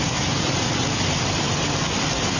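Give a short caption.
Heavy rain pouring steadily onto a flooded road, with vehicle engines running as traffic drives through the floodwater.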